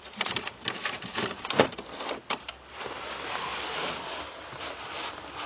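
A series of sharp clicks and knocks from a hand handling the car's interior plastic trim around the glove box and lower dashboard. From about three seconds in, a steady rushing hiss follows.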